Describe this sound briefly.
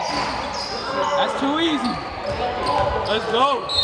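Basketball game in a gymnasium: a ball bouncing on the hardwood court amid continuous shouting and chatter from players and the bench, echoing in the large hall.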